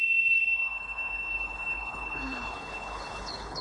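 A single high bell-like ding, struck just before, rings on as one pure tone and fades away over about three seconds. A few faint short chirps come near the end.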